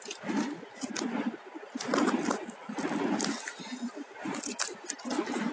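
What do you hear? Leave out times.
Plastic packaging crinkling and a cardboard box being handled while its contents are pulled out: irregular crackles, clicks and rustles.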